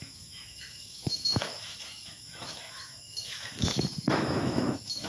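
Small dogs play-fighting on a tiled floor: scuffling and sharp clicks, rising to a louder tussle with knocks about three and a half seconds in. Insects chirp steadily in the background.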